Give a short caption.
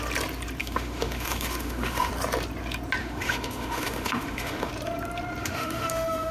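A wooden spoon stirring beans and water in an Instant Pot's stainless steel inner pot: liquid sloshing, with scattered light clicks.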